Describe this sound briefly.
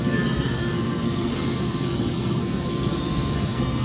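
Hydraulic scrap metal baler running, a steady hum of its hydraulic power unit with a low drone as the press lid closes over the scrap.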